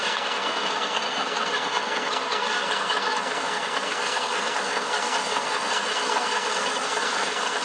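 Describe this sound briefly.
Small metal lathe running steadily with an even motor whine while a phosphor bronze bush is parted off the bar.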